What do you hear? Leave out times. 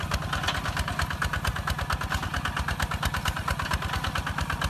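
Kubota ZT 155 DI single-cylinder diesel on a walking tractor running steadily under load, pulling a disc plough through dry soil, with a fast even chugging.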